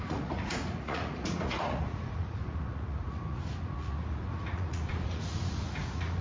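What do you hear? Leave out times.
Metal clanking and rattling from a rolling metal shelving unit being handled.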